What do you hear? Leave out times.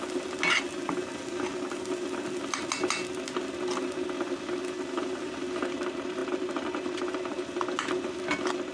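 Egg scramble sizzling in a hot cast iron pan while it is stirred.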